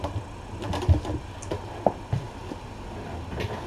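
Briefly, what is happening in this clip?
Kittens playing on a rug and among toys: scattered soft thumps, knocks and scuffles.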